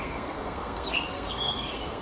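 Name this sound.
songbird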